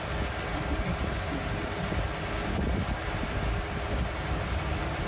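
Snowmobiles running in the distance: a steady engine drone over a low, uneven rumble.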